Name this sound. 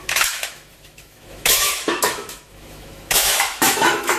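toy gun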